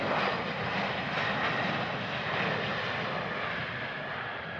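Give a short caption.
Boeing 737-800 jet engines during the landing roll.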